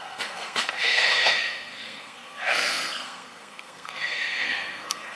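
Soft breaths close to the microphone, three in a row, with a few faint light clicks as hands handle the quilting machine's metal pulley and belt assembly.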